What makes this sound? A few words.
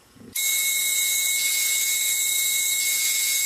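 metal lathe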